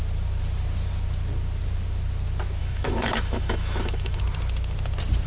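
Clicks and taps at a computer keyboard and mouse: a cluster of sharp clicks about two and a half seconds in, a quick run of fine even ticks after it, and a dull thump near the end, over a steady low hum.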